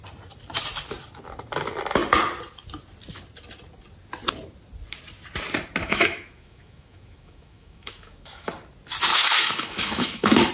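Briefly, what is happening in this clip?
Hands opening and handling small plastic containers of slime add-ins.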